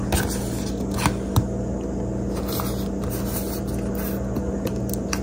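Pokémon trading cards being slid and flipped by hand: faint rubbing with a few sharp little clicks, over a steady low hum.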